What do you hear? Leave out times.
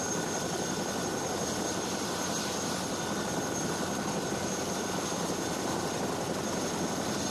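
Helicopter noise in flight, heard from a camera on top of a CH-47D Chinook: a loud, steady rush of rotor and air noise with a constant high whine over it, unchanging throughout.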